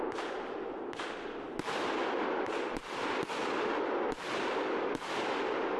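A 30 mm salute firework cake firing, about nine sharp, loud bangs at irregular intervals, with their echoes running together into a continuous noisy wash between them.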